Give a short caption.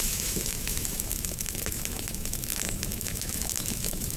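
Fire crackling, with frequent irregular sharp pops over a steady hiss.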